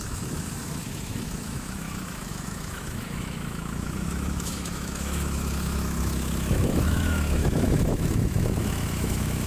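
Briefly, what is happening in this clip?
Vehicle engine running steadily while driving.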